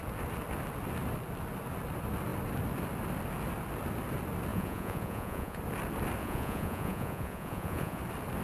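Steady rumble of wind on the microphone of a bike-mounted camera while riding, over the crunch of bicycle tyres rolling on a gravel trail, with a few faint ticks about six seconds in.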